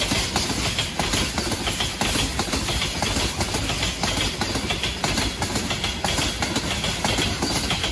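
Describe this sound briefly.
Freight train wagons rolling on the rails, a steady, unbroken sound of wheels on track.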